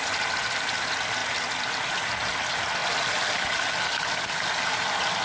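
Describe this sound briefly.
Slabs of bean curd (tofu) deep-frying in hot oil in a wok: a loud, steady sizzle that starts suddenly as the tofu goes into the oil.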